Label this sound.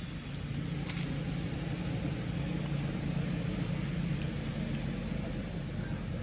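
vehicle engine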